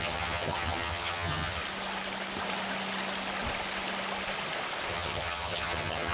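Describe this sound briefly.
Steady rushing of river rapids, the Russell River fast water running quickly.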